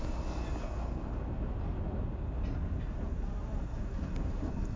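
Shonan Monorail suspended monorail car running, heard from inside the cab: a steady low rumble from the running gear on its track beam, with a few faint clicks in the second half.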